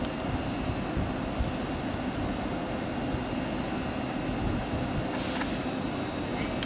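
LNER Azuma train running its equipment with a steady hum at the platform. About two-thirds of the way through, a short hiss of air is heard.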